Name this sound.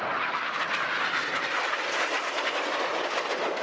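jet aircraft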